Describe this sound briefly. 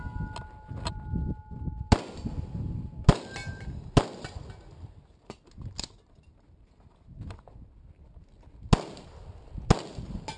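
Pistol shots fired in quick strings, with steel targets ringing with a metallic clang after hits.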